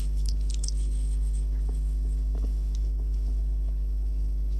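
Steady electrical mains hum, a low buzz with a ladder of overtones, with a few faint clicks over it.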